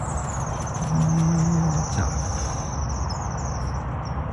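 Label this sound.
chirping animal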